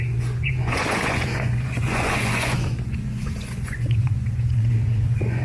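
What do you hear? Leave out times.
Hands digging and scooping through wet mud and shallow muddy water to work a mud crab out of its burrow.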